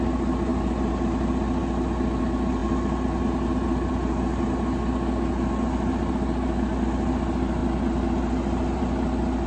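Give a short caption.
2012 Detroit Diesel DD15 inline-six diesel engine idling steadily, heard close up in the open engine bay.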